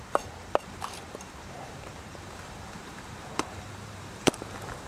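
Large knife chopping jackfruit on a round wooden chopping block: a handful of short, sharp knocks of the blade striking the wood, irregularly spaced, the loudest near the end.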